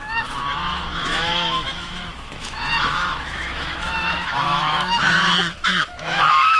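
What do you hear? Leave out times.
Domestic geese honking over and over in quick, loud calls.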